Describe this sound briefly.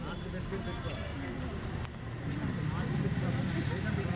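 Crowd chatter: several people talking at once, no single voice standing out, over a steady low rumble.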